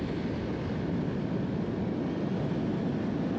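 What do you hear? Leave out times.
Honda Click 160 scooter under way at a steady speed: a steady engine drone under heavy wind and road noise.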